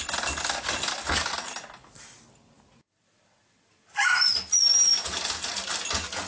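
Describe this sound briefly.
A Labrador puppy's claws scratching rapidly at a wooden door in two frantic bouts.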